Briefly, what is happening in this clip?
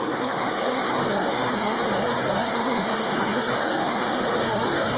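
Waterfall in flood: a steady, loud rush of raging white water pouring over the falls.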